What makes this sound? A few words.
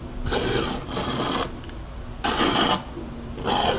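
palette knife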